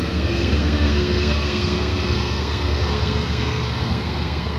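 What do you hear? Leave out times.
Heavy diesel engines of a Mercedes-Benz 3544 tipper truck and a Liebherr 944 excavator running steadily side by side.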